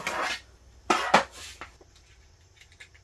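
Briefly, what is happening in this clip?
An aluminium mess tin and a food can being moved about on a slatted metal camp table: a short scrape.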